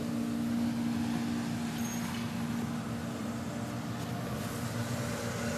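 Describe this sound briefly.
Kärcher Cuda parts washer running.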